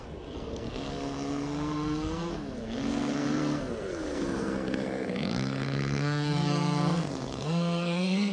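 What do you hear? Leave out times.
Small two-stroke petrol engine of a 1/5-scale gas RC truck revving up and down as it is driven. The pitch rises and falls with each burst of throttle.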